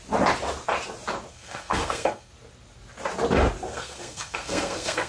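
Handling noises at a heat press: a string of soft rustles and light knocks as a T-shirt and transfer are worked on the press, with one sharper knock about three and a half seconds in.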